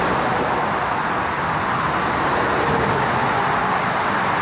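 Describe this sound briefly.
Jet engines of a landing twin-engine narrow-body airliner.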